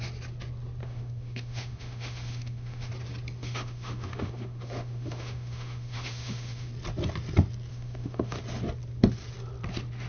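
Foam packing being worked loose inside a cardboard box around a boxed 3D printer, with plastic wrap crinkling and foam scraping. Two sharp knocks come about seven and a half and nine seconds in.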